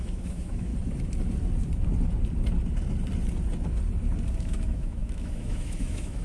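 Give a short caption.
Car cabin sound while driving slowly over a rough, potholed dirt road: a steady low rumble of engine and tyres, with scattered knocks and rattles as the car jolts over the holes.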